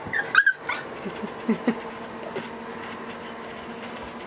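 French bulldog puppies giving a few brief whimpers and squeaks in the first two seconds, over a steady low hum; after that only the hum remains.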